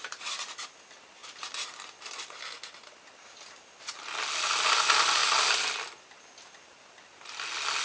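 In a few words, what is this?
hand rubbing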